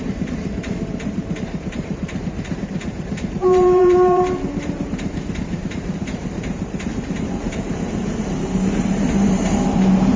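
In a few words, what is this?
train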